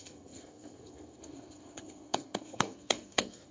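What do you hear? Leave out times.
Bricklaying into wet cement mortar: a steel trowel scraping and tapping, with bricks knocked and set into place. The taps and knocks come in quick clusters separated by quieter stretches.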